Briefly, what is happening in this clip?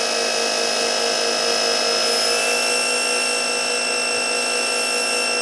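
Portland 1750 PSI electric pressure washer running with a steady whine and the hiss of its spray from the wand.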